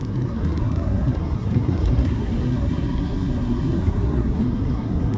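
Car cabin road and engine noise while driving: a steady low rumble with a constant hum.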